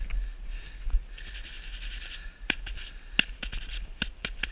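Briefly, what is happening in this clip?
Wind buffeting an action camera's microphone during a snowboard run, a steady low rumble, with the board sliding and scraping over snow.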